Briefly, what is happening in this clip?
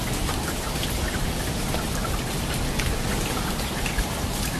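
Steady rain falling, with many small, sharp ticks of single drops landing.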